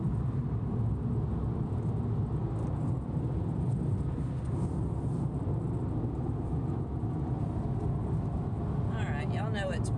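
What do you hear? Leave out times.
Steady road and engine noise inside a small Chevy Spark hatchback's cabin while driving on a highway.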